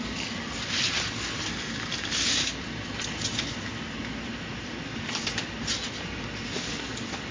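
A steady low machine hum, with a short rush of noise about two seconds in and a few light clicks a little past halfway.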